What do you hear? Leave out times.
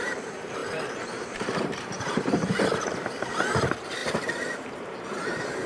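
Radio-controlled monster trucks racing on a dirt track: their motors whine up and down in pitch as the throttle is worked.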